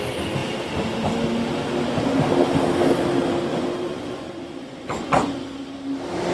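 Electric train running along a station platform. About five seconds in, the sound changes abruptly to a train standing at the platform with a steady electric hum.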